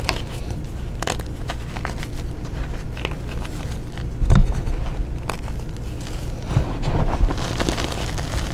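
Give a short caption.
Reformed gym chalk crushed and crumbled by hand in a tray of loose chalk powder: a dry, gritty crunching with several sharp cracks.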